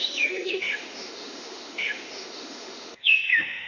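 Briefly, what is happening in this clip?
Birds chirping and singing: many short, quick calls that rise and fall in pitch, clustered in busy runs with short lulls between them.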